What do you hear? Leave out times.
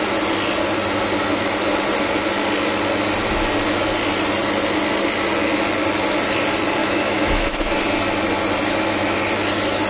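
Electric dog grooming clippers running with a steady buzzing hum as they cut through the coat.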